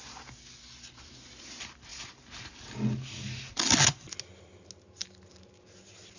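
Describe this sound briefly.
Blue painter's tape being pulled off the roll, torn and rubbed down onto a steel vise casting by nitrile-gloved hands: a run of tearing, crinkling and rubbing sounds.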